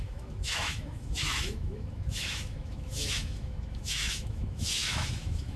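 Straw broom sweeping wet concrete: eight swishing strokes, just under one a second.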